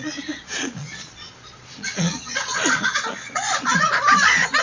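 A man laughing in short bursts, quieter at first, then louder and higher-pitched from about two seconds in.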